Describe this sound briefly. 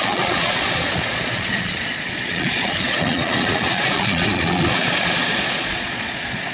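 Small Lake Huron waves lapping onto a sand beach.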